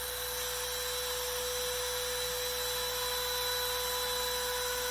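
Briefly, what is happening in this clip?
Makita trim router on a Carve King 2 CNC machine running with a steady whine as its V-bit carves lines into MDF. The carve is going slowly in multiple passes because the bit settings were entered wrong.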